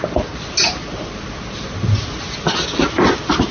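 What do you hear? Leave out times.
Soft, scattered pats and scuffs of a baby's hands and knees on a woven rug while crawling.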